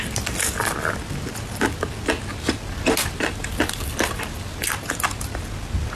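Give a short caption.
Close-up eating sounds of crispy battered fried chicken: scattered crunches and crackles from biting and chewing.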